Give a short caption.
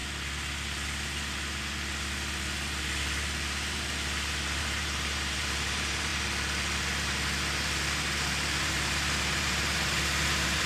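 Massey Ferguson 385 tractor's four-cylinder diesel engine running steadily under load while pulling a tillage implement through dry soil, growing gradually louder as the tractor comes closer.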